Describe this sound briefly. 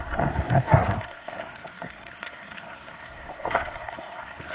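Underwater sound through a submerged camera.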